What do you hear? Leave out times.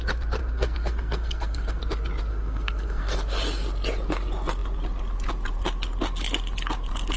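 Shell of a raw red shrimp crackling and clicking as it is pulled apart and peeled by hand close to a clip-on microphone: many small, irregular sharp clicks. A steady low hum runs underneath.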